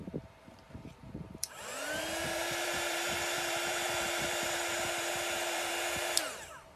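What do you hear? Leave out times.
Handheld heat gun switched on with a click.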